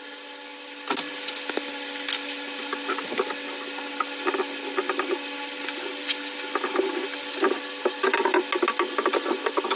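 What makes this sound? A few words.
clicks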